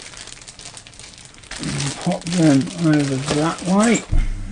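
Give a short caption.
Plastic kit bag crinkling and rustling as a sprue of plastic model parts snags and is worked out of it.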